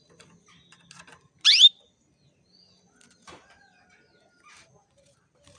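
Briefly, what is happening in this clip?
Female canary calling.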